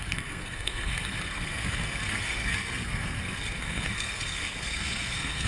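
Strong wind buffeting the microphone of a deck-mounted camera on a sea kayak, over the hiss and splash of choppy water against the hull and paddle. One brief tap about a second in.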